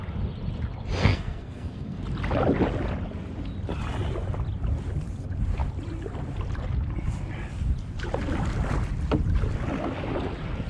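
Wind rumbling on the microphone of a canoe being paddled, with a few short sharp knocks and splashes from the paddle.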